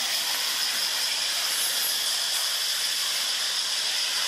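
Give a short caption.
Steady high-pitched insect drone over a constant outdoor hiss.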